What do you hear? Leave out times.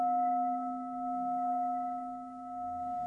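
A singing bowl ringing after a single strike, its tone slowly fading with a gentle wavering swell in loudness.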